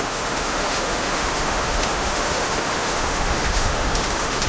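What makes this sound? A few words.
rain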